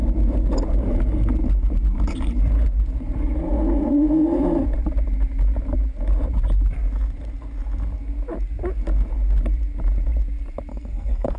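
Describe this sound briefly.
Underwater ambience heard through a waterproof camera housing during a freedive: a steady low rumble of water with gurgling and faint wavering tones.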